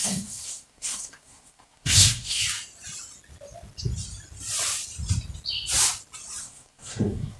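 Printed fabric rustling and swishing as it is folded and smoothed flat by hand on a table, in a series of short, separate swishes.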